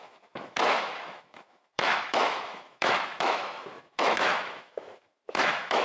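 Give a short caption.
Fireworks going off.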